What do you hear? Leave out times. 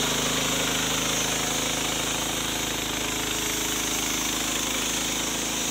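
Engine-driven homemade circular-blade sawmill running, its blade ripping a log into boards.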